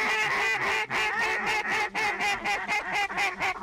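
A duck call blown by hand giving a fast, loud string of quacks. The notes get shorter and weaker near the end.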